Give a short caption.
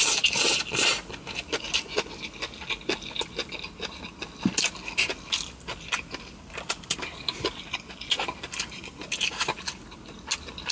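Close-up chewing of stir-fried rice noodles.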